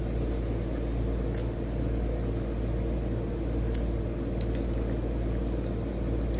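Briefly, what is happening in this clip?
Mouth-closed chewing of rice and food eaten by hand, with soft squishy mouth sounds over a steady low hum.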